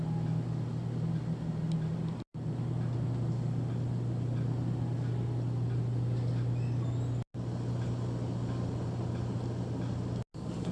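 Steady low drone of a passenger ferry's engines and shipboard machinery, heard inside the passenger cabin, broken three times by momentary silent gaps.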